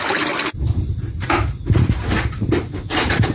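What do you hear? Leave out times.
Hot oil sizzling steadily in a pot as battered fish pieces deep-fry.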